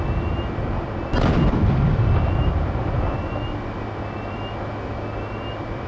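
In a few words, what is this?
explosion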